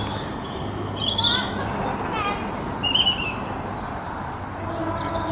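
Small songbirds chirping and twittering, with a cluster of high chirps about one and a half seconds in, over a steady low hum and background noise.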